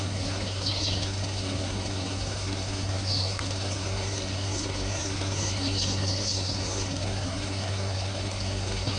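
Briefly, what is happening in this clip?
Scattered short bird chirps and calls, including runs of quick repeated high notes, over a steady low hum.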